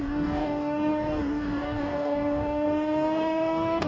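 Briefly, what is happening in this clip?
Superbike engine running hard at high revs, recorded onboard with wind rush. The engine note climbs slowly.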